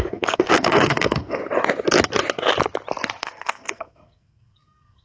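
Close crackling and rustling of the phone's microphone being handled and rubbed against clothing, which stops abruptly about four seconds in.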